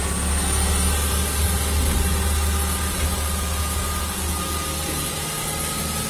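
A small boat's engine running steadily under way, heard from the wheelhouse, with a thin high whine above it.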